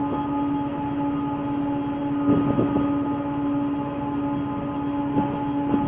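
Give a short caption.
A ferry's steady engine and machinery hum, several fixed tones held level, under a rushing noise that swells and fades.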